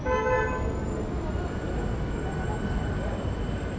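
A vehicle horn gives one short toot, about half a second long, a third of a second in, over a steady rumble of road traffic. A thin, high-pitched whine glides up and then holds steady.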